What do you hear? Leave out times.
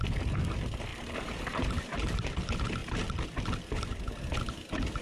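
Mountain bike ridden fast downhill over rock slabs and stone steps: tyres, chain and frame rumbling and clattering with irregular knocks.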